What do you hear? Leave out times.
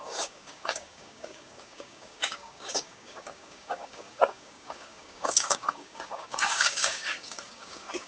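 Close-miked chewing and mouth sounds of a person eating mutton curry with luchi by hand.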